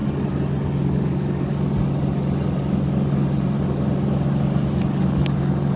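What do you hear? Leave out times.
Steady low hum of a running motor, unchanging throughout.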